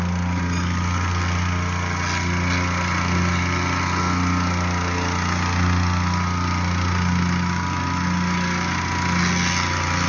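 Bomag plate compactor's small petrol engine running steadily while its vibrating plate compacts loose dirt, a constant low hum.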